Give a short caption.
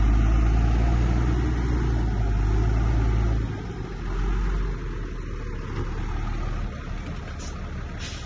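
Heavy diesel earthmoving machinery at work, most likely a bulldozer's engine, its note swelling and dropping repeatedly under changing load. Several short high-pitched bursts cut through it.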